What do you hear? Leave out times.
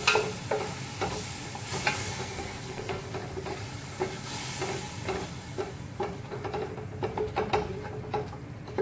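A long-handled utensil stirring and scraping through a yogurt, onion and spice mixture in a large metal stockpot, with repeated sharp clacks against the pot.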